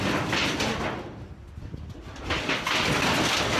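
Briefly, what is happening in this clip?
Thin sheet-steel shed panels scraping, clattering and crumpling as they are wrenched and bent by hand, in three long bouts with short pauses between.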